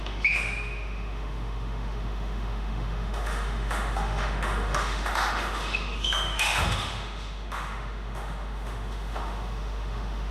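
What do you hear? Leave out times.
Table tennis rallies: the celluloid ball clicking off the rackets and the table in quick, irregular runs, with a few short high squeaks in between and a steady low hum underneath.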